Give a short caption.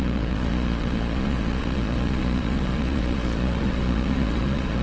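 Steady drone of a gas-engine wood chipper running, with a low hum underneath.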